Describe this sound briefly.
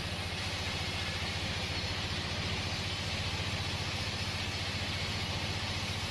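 Band sawmill running steadily: a low machine hum under the hiss of the blade cutting through a log.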